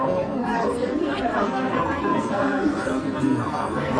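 Several people chattering at once: overlapping, indistinct voices with no single clear speaker.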